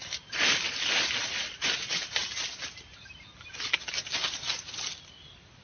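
Rustling and crunching in dry leaf litter, a run of crackly bursts starting about half a second in and stopping about a second before the end.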